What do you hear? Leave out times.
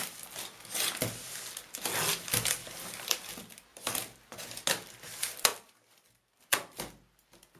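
Packing tape on a cardboard box being slit with a box cutter and torn away, and the box flaps pulled open, with crinkling of tape and plastic. Short, irregular rasps and tears.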